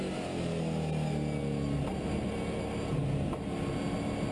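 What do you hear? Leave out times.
Holden V8 Supercar's V8 race engine heard from inside the cockpit, revving up and down as the car accelerates and slows through the corners: the pitch climbs and drops back again and again through gear changes.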